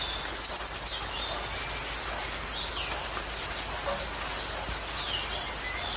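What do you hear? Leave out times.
Steady rain falling while birds call over it.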